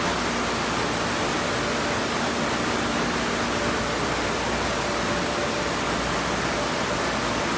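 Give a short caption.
Steady rush of water spray and running car wash tunnel equipment, with faint steady motor hums underneath and no sudden changes.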